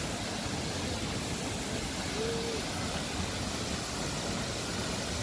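A waterfall's steady rushing noise as the water plunges into a pool.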